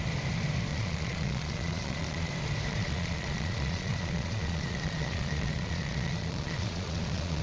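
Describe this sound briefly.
Flex-wing microlight trike in flight: its pusher-propeller engine runs steadily under a constant rush of wind on the wing-mounted microphone. A thin high whine cuts out and returns several times.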